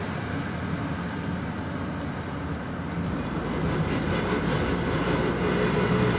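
Engine and road noise of a PAZ 32054 bus heard from inside the cabin while it drives, a steady rumble that grows louder about halfway through.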